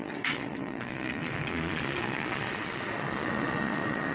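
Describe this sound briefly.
Kolin window air conditioner running with a steady hum.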